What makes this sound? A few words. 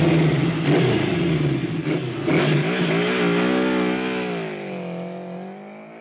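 gunfire and car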